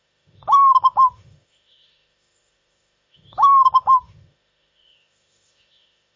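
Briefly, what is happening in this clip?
Zebra dove (perkutut) cooing.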